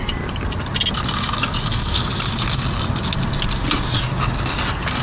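Chewing and crunching of crispy fried chicken wings: irregular crackly crunches and clicks from bites and chewing.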